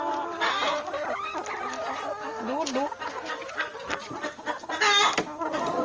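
Chickens clucking close by, several short calls overlapping, with one louder, sharper call about four and a half seconds in.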